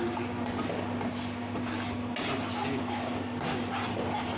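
Spatula scraping and tapping against a nonstick frying pan while eggs are scrambled in it, with a sharper knock a little over two seconds in and another about three and a half seconds in. A steady low hum runs underneath.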